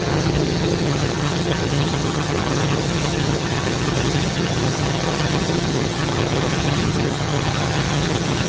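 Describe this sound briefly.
Tractor-driven Mus-Max wood chipper chipping brushwood fed in by its crane: a loud, steady din of the engine working under load and wood being shredded, with the chips blown out through the discharge spout.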